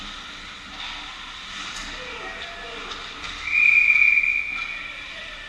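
Ice hockey referee's whistle blown once, a single steady high blast of about a second and a half starting about three and a half seconds in, stopping play at the goal.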